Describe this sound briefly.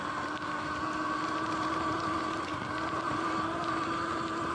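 Sur-Ron electric dirt bike's motor whining steadily under way.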